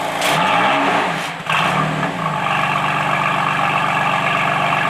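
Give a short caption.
BMW M4's twin-turbo straight-six idling steadily through its quad-tip exhaust, running cold with vapour coming from the tips.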